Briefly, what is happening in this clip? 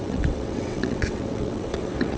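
A few faint clicks from the keys and trackpad of a MacBook Air laptop, spread out.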